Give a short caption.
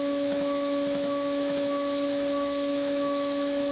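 CNC milling spindle turning at 17,000 rpm, driving a 4 mm ISCAR Chatter Free end mill through C45 steel at 9.8 mm depth of cut. It makes a steady whine, with a higher tone that keeps coming and going, over a steady hiss.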